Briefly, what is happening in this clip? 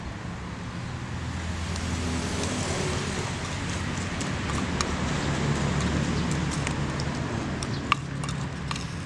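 Pestle working chili dipping sauce in a clay mortar: a few sharp knocks scattered through, over a steady low rumble.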